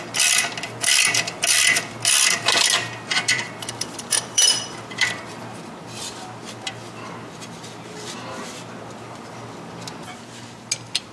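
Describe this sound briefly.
Hand ratchet wrench clicking in quick runs as the clutch pressure plate bolts are backed off the flywheel, with two spells of ratcheting separated by a pause.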